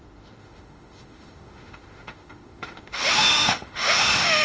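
Cordless drill-driver driving screws into the end plate of a Ricoh MP copier drum unit: two short runs of motor whine, starting about three seconds in, the second rising and then falling in pitch. Before them only a few faint clicks.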